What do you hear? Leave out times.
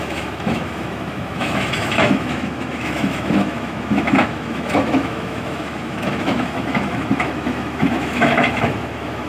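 Tata Hitachi EX200 excavator's diesel engine running steadily, with several louder metallic knocks and clanks breaking through.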